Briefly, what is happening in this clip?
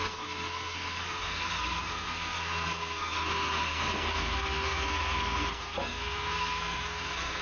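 Large sawmill band saw running and cutting through a big log: a steady machine tone over the noise of the blade in the wood.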